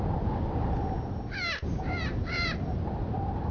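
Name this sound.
crow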